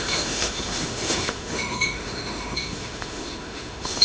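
A small bell on a hunting dog's collar tinkling in short, irregular rings as the dog moves through cover, over rustling of dry brush. The rings thin out near the end.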